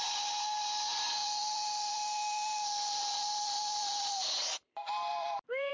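Steam locomotive whistle blown in one long, steady blast of about five seconds over a hiss of escaping steam, cut off sharply. After a short gap a brief whistle note sounds, then a lower-pitched whistle starts near the end.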